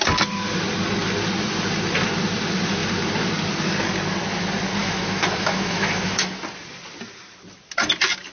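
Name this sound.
tumble dryer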